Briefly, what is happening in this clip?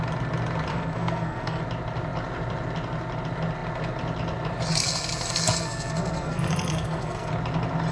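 Benchtop drill press running steadily.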